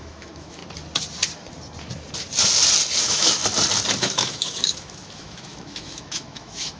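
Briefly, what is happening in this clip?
Scattered knocks and clicks from handling composite panel pieces.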